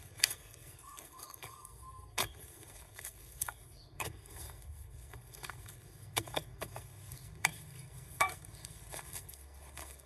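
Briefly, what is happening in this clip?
A metal digging blade stabbing and chopping into hard, dry soil to dig a planting hole.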